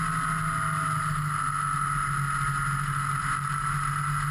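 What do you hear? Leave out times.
Motorcycle engine running at a steady cruising speed, with steady wind and road noise on a vehicle-mounted action camera.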